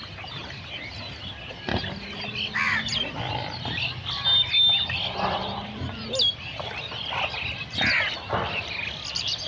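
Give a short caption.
Many small birds chirping without pause, with a few louder, lower animal calls and grunts standing out now and then.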